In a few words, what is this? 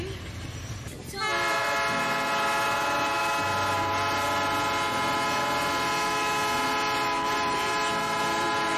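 train horn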